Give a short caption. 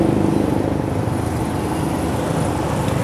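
Street traffic: steady road noise with a motorcycle engine running past.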